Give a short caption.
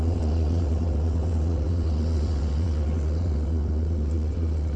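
Tractor-drawn slurry injector at work.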